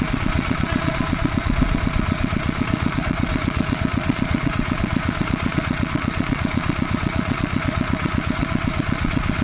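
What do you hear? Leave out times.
Farm tractor's diesel engine running steadily with an even, rapid thudding beat.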